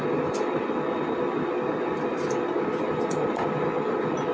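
Tomato being cut by hand with a knife over a ceramic bowl: a few faint small clicks and one sharp click of the blade against the bowl about three and a half seconds in, over a steady background hum.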